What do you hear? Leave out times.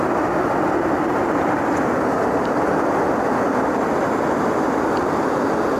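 Steady rush of flowing river water, an even hiss-like noise that holds at one level without changing.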